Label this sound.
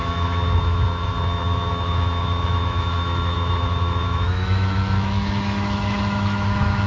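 model aircraft motor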